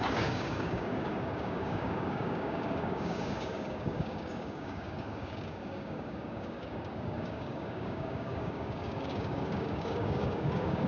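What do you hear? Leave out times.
Tram trailer (ZET type 701) rolling on the rails with a steady rumble.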